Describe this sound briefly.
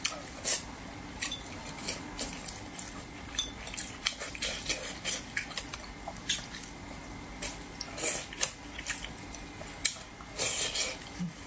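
Close-up eating sounds: wet chewing and lip-smacking on mouthfuls of spicy braised carp, with many short clicks of chopsticks against the dish and bowl.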